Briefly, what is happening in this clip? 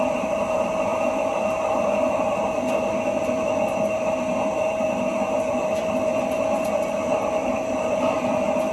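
CK0640 CNC lathe running, its spindle turning a metal bar while the gang tool cuts it, making chips: a steady whine over an even mechanical hum that does not change.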